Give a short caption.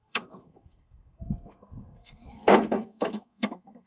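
A rusty steel-deck Craftsman push mower being turned back over and set down on its wheels on concrete.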